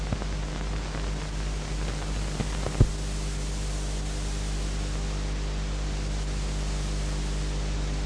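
Steady hiss with a low hum from an old videotape's sound track, the empty noise floor after the narration, with a few faint clicks and one sharper click about two and a half seconds in. It cuts off abruptly to dead silence near the end.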